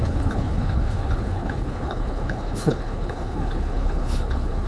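Supercharged Lamborghini Huracan's V10 running gently under low cabin road rumble at low speed, with the turn signal ticking regularly. A single short knock about two and a half seconds in.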